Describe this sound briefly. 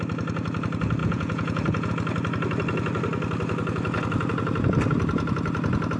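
Two-wheel hand tractor's Kubota RD 85 single-cylinder diesel running steadily under load while it puddles a flooded rice paddy, gradually getting louder as it draws nearer.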